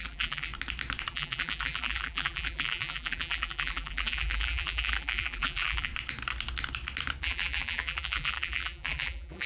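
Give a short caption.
Fast, continuous typing on an OTD 360C mechanical keyboard: vintage Cherry MX Clear tactile switches, lubed, on a top-mounted aluminum plate with no foam, under GMK keycaps.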